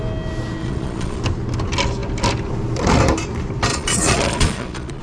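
Drinks vending machine dispensing a plastic bottle: a series of clunks and knocks as the bottle drops and is pulled out through the flap of the dispensing slot, the sharpest about four and a half seconds in. A steady low hum runs underneath.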